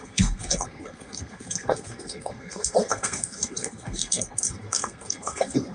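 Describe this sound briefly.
Close-miked eating sounds: wet mouth smacks and chewing of duck curry and rice eaten by hand, with fingers squishing the sauce-soaked rice. They come as scattered short, sticky clicks.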